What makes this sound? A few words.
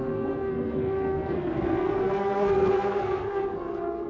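motorcycle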